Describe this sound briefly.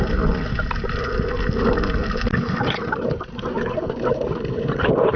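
Muffled underwater sound picked up through a camera housing: a low water rush with bubbling and a faint steady hum, broken by many short knocks and clatters.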